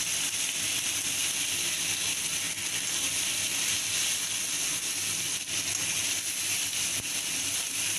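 Chicken pieces sizzling in hot oil and spice masala in a kadai as they are stirred and sautéed with a spatula. It is a steady hiss with an occasional faint scrape of the spatula.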